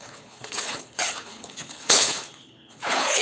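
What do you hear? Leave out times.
Hands rubbing and squeezing long inflated latex balloons.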